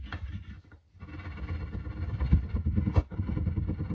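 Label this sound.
wax rubbing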